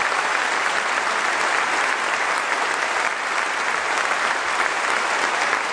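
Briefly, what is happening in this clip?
Concert audience applauding steadily.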